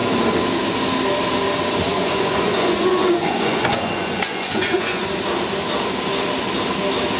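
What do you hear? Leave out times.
Simco CSC-5160N CNC spring coiler running, forming steel wire into a coil spring, with a steady whine made of several held tones.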